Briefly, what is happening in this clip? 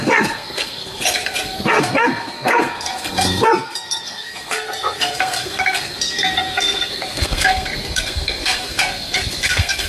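Dog barking.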